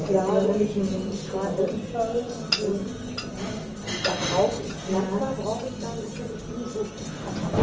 isenbeck-deele - internationales restaurant isenbeck-deele, hamm
internationales restaurant isenbeck-deele